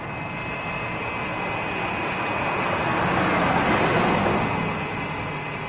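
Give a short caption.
City transit bus running low and steady.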